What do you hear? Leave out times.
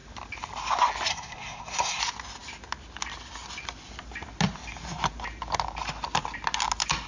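Handling noise from a Philips AQ-6588 portable cassette player: hands rubbing and shifting the plastic case as it is turned over, with scattered clicks from its buttons and switches and a few sharper knocks.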